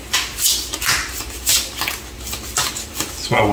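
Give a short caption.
Sleeved trading cards being handled and played onto a playmat.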